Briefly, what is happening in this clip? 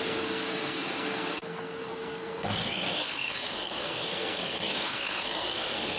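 Wood being sawn.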